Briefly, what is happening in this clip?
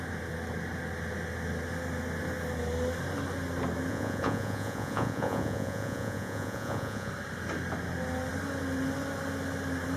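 Case CX210 tracked excavator's diesel engine running steadily while it digs soil.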